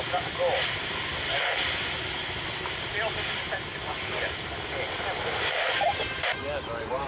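A person speaking quietly in short, broken phrases, with several short bursts of hiss over a steady low background noise.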